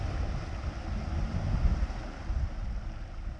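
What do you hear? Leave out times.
Jeep Cherokee Trailhawk's engine revving up and down as its mud-terrain tyres spin and churn through deep mud.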